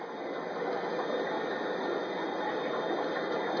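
Steady hum and rushing hiss of a fish room's running air pumps and filters, with a faint constant tone.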